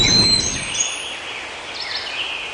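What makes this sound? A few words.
birds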